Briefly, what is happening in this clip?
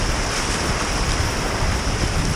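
Whitewater rapids rushing around an inflatable raft, with wind buffeting the action camera's microphone in a steady low rumble.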